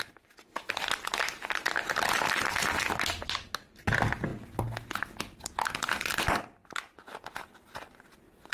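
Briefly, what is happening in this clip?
Kinder Joy egg's thin plastic wrapper and peel-off lid crinkling and tearing as fingers peel them, in irregular bursts with sharp plastic clicks between them.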